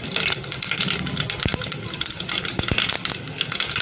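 Mustard, cumin and fennel seeds crackling in hot oil in a steel pot: a dense patter of small pops, with a few sharper pops about two thirds of the way through.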